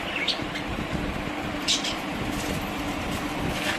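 A few short, high bird chirps in an aviary, about half a second in, at two seconds and near the end, over a steady low mechanical hum.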